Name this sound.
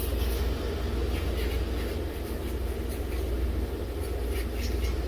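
marker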